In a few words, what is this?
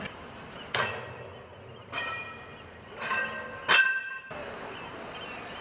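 metal clang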